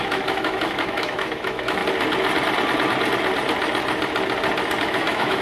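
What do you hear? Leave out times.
Domestic electric sewing machine running continuously at a fast rapid stitch, zigzag-stitching through a band of woven cotton cord.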